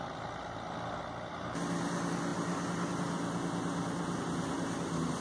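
A tractor-driven thresher runs steadily as straw is fed into it, with the engine of the Belarus 510 tractor running under load. About one and a half seconds in, the sound gets louder and a steady low hum comes forward.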